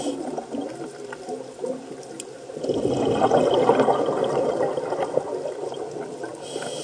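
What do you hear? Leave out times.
Scuba diver breathing through a regulator underwater: a short hiss on each inhale.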